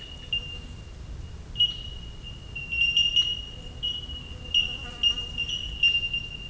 Blue Mountains National Park, NSW, Australia - Bellbirds in the blue mountains